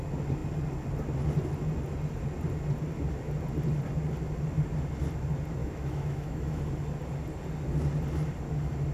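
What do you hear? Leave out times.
Steady rumble of a sleeper express coach running over the rails, heard from inside the cabin.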